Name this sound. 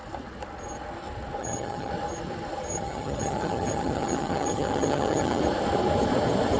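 electric bike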